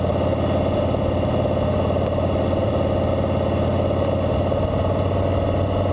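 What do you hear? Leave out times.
Harley-Davidson Fatboy Lo's air-cooled V-twin engine running steadily under way, heard from a camera mounted on the bike.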